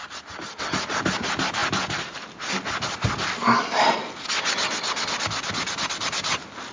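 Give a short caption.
Rapid back-and-forth scrubbing on the surface of a steel cold chisel, cleaning residue off the metal. It begins a moment in, after dead silence.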